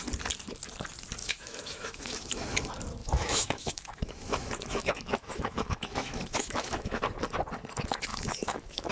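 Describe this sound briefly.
Close-miked slurping and chewing of thin noodles in thick chili sauce: wet, sticky mouth sounds with many small smacks and clicks.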